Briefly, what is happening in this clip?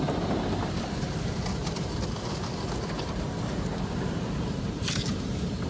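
Automatic car wash running, heard from inside the car's cabin as a steady low rumble.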